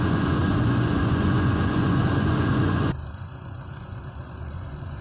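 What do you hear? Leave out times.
Combine harvester running loud and steady while its unloading auger pours grain into a trailer.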